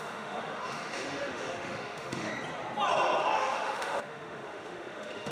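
Badminton doubles rally on a wooden indoor court: sharp clicks of rackets striking the shuttlecock and high squeaks of shoes on the floor, in a reverberant hall. About two and a half seconds in, a loud burst of voices lasts a little over a second.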